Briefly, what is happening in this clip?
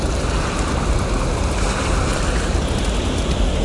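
Wind buffeting the microphone over the steady wash of surf.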